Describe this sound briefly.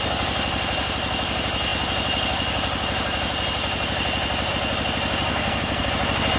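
Sawmill machinery running steadily: a continuous engine drone with a thin, steady high whine above it.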